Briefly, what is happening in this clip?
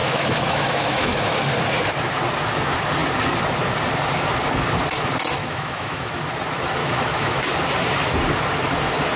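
Steady rush of a small stream, with a few sharp knocks scattered through, several of them in close pairs.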